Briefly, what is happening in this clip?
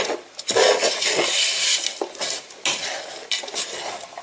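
Metal spoon stirring and scraping melting sugar in a stainless steel pot, grating over lumps of sugar that have not yet dissolved.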